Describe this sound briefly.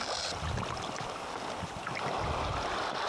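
Shallow seawater lapping and sloshing around a wading angler as he holds a sea trout in the water by hand, with small splashes and light wind on the microphone.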